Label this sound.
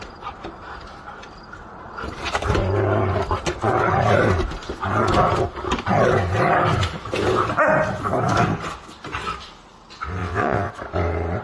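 dog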